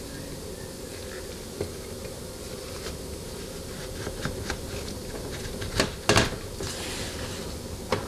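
Clicks and knocks of metal transmission parts being handled as a ring-sizing tool is fitted over a 200-4R center support's teflon sealing rings. The loudest knocks come about six seconds in, over a steady background hum.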